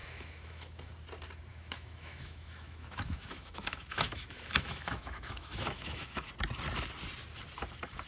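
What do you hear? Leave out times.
Light handling noise.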